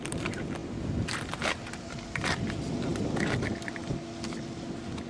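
Steady low machinery hum, with scattered sharp clicks and knocks as fishing tackle is handled.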